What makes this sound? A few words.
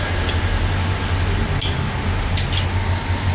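screwdriver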